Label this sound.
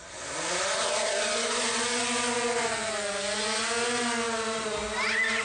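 drone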